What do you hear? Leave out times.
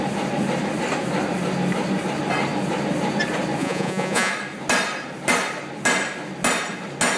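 Fly press striking a chisel tool into a red-hot steel bar.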